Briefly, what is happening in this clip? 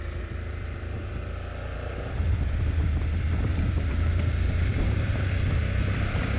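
Honda NC750X parallel-twin motorcycle engine running on the road, with wind rushing over the microphone.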